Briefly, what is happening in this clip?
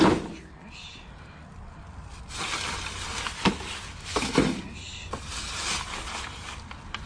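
Clear plastic trash bags rustling and crinkling in scattered bursts as an arm reaches down into a metal dumpster.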